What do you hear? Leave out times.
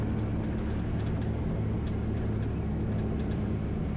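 Vehicle engine running steadily with tyres rolling over a dirt road, heard from on board.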